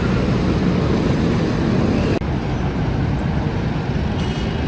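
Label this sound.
traffic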